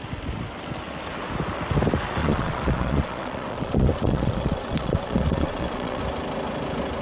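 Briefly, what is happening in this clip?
Citroen Dispatch diesel van driving slowly up toward the microphone and stopping close by.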